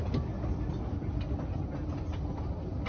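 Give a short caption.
Kerr Stuart Wren 0-4-0 saddle-tank steam locomotive running on narrow-gauge track, a steady clatter of its motion and wheels over the rails.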